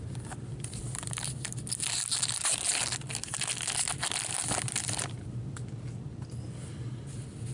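A foil pack of hockey cards being torn open, the wrapper ripping and crinkling for about four seconds, then falling to quieter handling of the cards.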